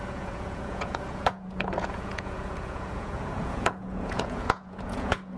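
A car tyre rolling over things and crushing them: a few sharp plastic cracks, first from a laptop's casing, then from small plastic dessert cups splitting and squashing, over a low steady hum.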